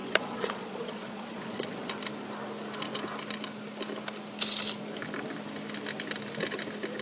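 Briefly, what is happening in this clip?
Small wooden toy-plane parts being handled and rubbed on a workbench: scattered taps, clicks and brief scraping, over a steady low hum.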